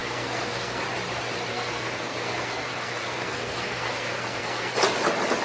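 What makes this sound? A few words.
fish tank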